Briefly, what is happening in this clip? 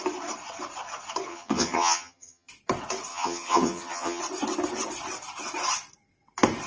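A metal spoon stirring and scraping against the inside of a small stainless steel pot as leftover soap pieces melt in milk, with a few brief breaks.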